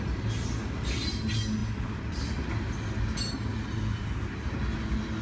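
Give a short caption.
Tropicana refrigerated boxcars rolling past close by: a steady rumble of steel wheels on the rails.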